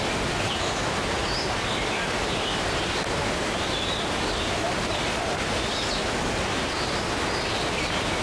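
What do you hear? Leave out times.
Many short high bird chirps scattered over a steady rushing noise.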